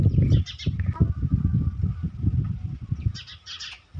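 Small birds chirping in short bursts, about a second in and again near the end, over an uneven low rumble that is loudest at the start.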